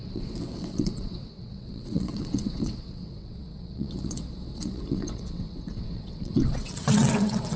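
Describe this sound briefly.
Water trickling and splashing into a plastic bucket as a clear sediment-filter housing is unscrewed by hand from its head.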